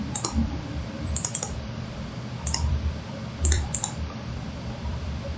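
Computer mouse clicking: about ten short, sharp clicks, several of them in quick pairs like double-clicks.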